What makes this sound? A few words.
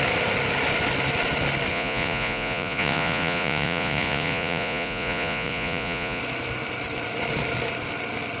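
motorcycle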